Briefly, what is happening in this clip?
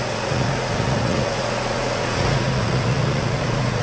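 John Deere L120 lawn tractor's 20 hp V-twin engine fires up at once and runs steadily and smoothly. It is running with the ignition wires to the safety switches disconnected, which bypasses a faulty safety switch that had been killing the spark. A new fuel pump is fitted, and the engine runs smoothly.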